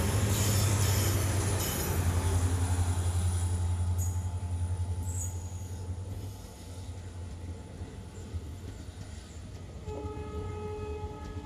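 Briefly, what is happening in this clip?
EMD WDP4D locomotive's two-stroke V16 diesel engine accelerating a passenger train, a loud deep steady rumble. It is at its loudest as the locomotive passes, with high-pitched wheel squeal and rail hiss.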